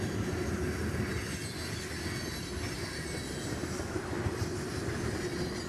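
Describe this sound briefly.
Freight train of tank cars rolling past at speed.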